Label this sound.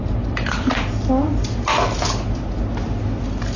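bangles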